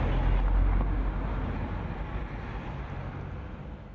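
A pickup truck driving slowly past close by: low engine rumble with tyre and street traffic noise, loudest about a second in, then gradually fading.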